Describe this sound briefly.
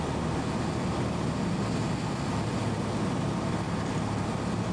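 Cessna's piston engine and propeller heard inside the cockpit, a steady drone on final approach.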